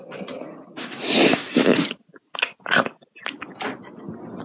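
Munching and chewing noises made with the mouth as eating sounds for a toy: a longer crunchy munch about a second in, then a few short wet smacks.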